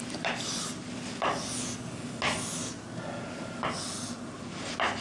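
Chalk drawing straight lines on a chalkboard: a sharp tap each time the chalk strikes the board, five in all about a second apart, with faint scraping strokes between.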